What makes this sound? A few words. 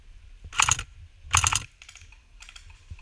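airsoft gun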